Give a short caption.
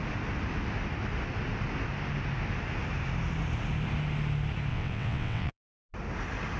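Loud, steady city road traffic with diesel tractor-trailer fuel tankers driving past: engine rumble and tyre noise.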